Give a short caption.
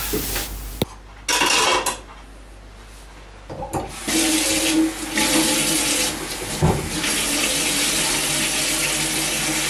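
Kitchen tap running into a stainless steel sink while dishes are rinsed, with the knocks and clinks of crockery against the sink.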